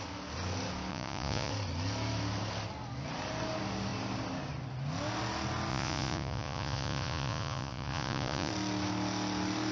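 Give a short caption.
Monster truck engine revving hard again and again.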